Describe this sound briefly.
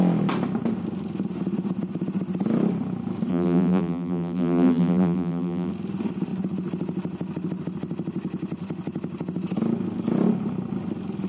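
Yamaha 135LC's single-cylinder four-stroke engine running just after a cold start.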